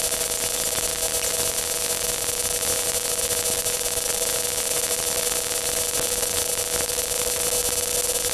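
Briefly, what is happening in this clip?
Stock car's V8 engine held at high revs at a steady speed, heard from inside the cockpit together with wind and road noise through an overloaded onboard camera mic, so it comes out as a harsh, steady hiss with a constant drone underneath.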